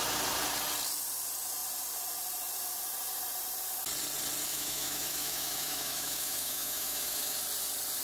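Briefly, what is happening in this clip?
Belt grinder running with a steel saw-blade knife blank pressed against the abrasive belt: a steady, loud grinding hiss over the motor's hum.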